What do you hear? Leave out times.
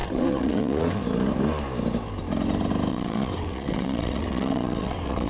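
Two-stroke enduro dirt bike engine being ridden, revving up and down continuously as the rider works the throttle.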